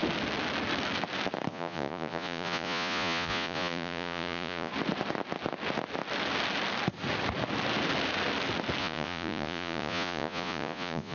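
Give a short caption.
Aerial firework shells bursting in a display: a steady dense crackling and popping, with sharper bangs scattered throughout.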